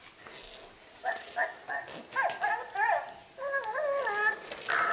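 Dog yips and whines: a run of short high calls sliding up and down in pitch starting about a second in, then a longer held call near the end.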